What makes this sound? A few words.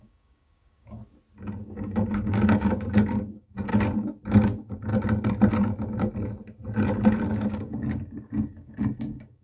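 hand grinder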